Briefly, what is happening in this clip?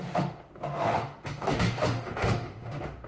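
Handling noise of the DeWalt chainsaw's plastic bar cover being fitted over the bar and chain: irregular scraping and clattering.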